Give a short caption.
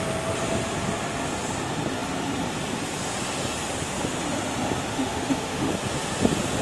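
Passenger train of I11 coaches rolling past close by, a steady rumble of wheels on rail.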